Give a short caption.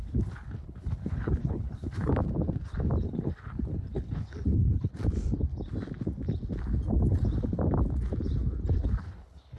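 Footsteps crunching on dry dirt and gravel, with rough wind buffeting on the microphone.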